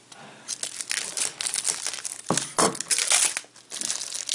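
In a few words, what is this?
plastic wrapping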